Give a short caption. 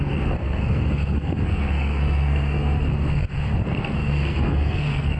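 Wind buffeting the microphone over choppy water, with a motorboat engine's steady low hum underneath.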